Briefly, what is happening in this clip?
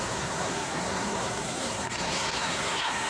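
Steady road noise inside a car driving fast through heavy rain: tyres hissing on the waterlogged road and rain on the windshield.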